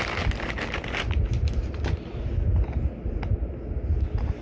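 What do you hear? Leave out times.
Plastic packaging bags crinkling and rustling as toy parts are handled and unwrapped.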